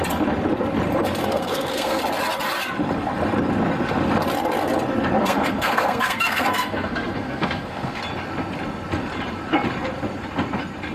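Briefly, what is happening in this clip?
A train of withdrawn steam locomotives and their tenders rolling slowly past on the rails, with a dense clanking and knocking of wheels, running gear and couplings.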